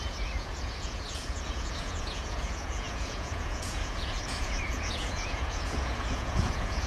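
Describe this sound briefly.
Birds chirping again and again over steady outdoor background noise and a low rumble.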